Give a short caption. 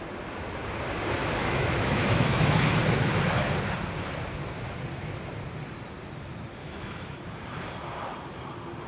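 Airbus A319 airliner landing and rolling out.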